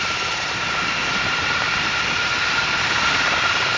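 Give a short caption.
Jet engines of a line of KC-135R Stratotankers taxiing, the CFM56 (F108) turbofans giving a steady high-pitched whine over a broad rumble. The sound grows gradually louder as the aircraft come on.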